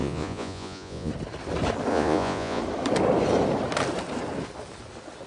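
Wind rushing on a phone microphone while riding, with snowboard edges scraping across groomed snow; the rush swells twice in the middle. A short sharp knock comes about four seconds in, as a board meets a box feature.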